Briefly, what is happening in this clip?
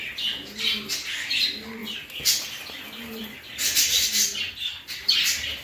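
A flock of caged budgerigars chattering, with many short, high chirps and warbles overlapping without a break.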